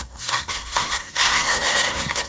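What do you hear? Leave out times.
Cardboard McDonald's fry carton rustling and scraping in the hand as fries are pulled out of it, in irregular bursts with short pauses.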